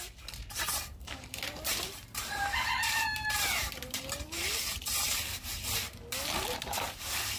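A rooster crows once, about two and a half seconds in, and shorter chicken calls come before and after. Short scraping and knocking strikes run under the calls.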